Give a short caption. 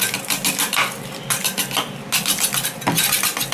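A small metal blade scraping and chipping hardened cement off the edge of a cast concrete weight plate, in rough, irregular strokes with a few sharp knocks.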